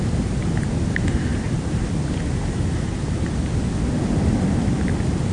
Soundscapes > Nature
Wind in the Mexican Desert. Recorded on a Zoom H2N